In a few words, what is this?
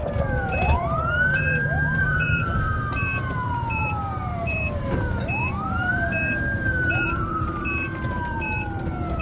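ambulance siren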